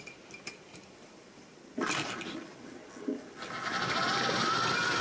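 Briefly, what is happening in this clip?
Model railway goods train running on the track: a small electric locomotive motor whirring and the wagons' wheels rattling on the rails. It comes in stop-start stretches with abrupt gaps.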